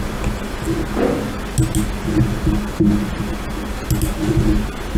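A handful of sharp computer mouse clicks, some in quick pairs, as the user works through an application on screen.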